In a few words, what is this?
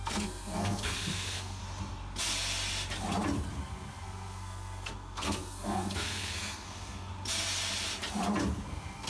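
stamping press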